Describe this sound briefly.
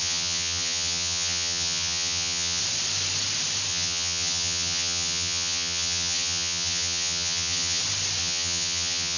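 Steady hiss with a low hum under it, unchanging throughout: the background noise of an old speech recording with no one talking.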